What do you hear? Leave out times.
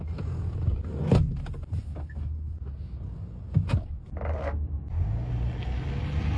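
A few sharp clunks from the SUV's folding rear seat and its latch as the seat-back release strap is pulled and the seat moved.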